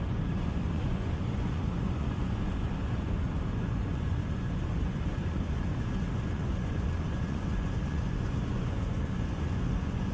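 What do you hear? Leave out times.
Steady road and wind noise of a car driving at speed, heard inside its cabin, with a faint steady high whine.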